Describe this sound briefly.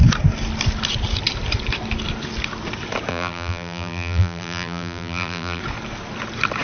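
A knife cutting open a freshly caught fish in shallow seawater, with small splashes, trickles and irregular wet clicks as the fish is handled.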